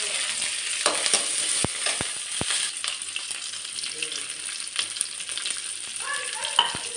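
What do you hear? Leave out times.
Sliced onions and green chillies frying in hot oil in a metal wok, sizzling steadily.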